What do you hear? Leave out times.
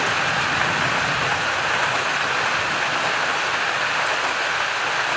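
Steady heavy rain pouring down in a thunderstorm.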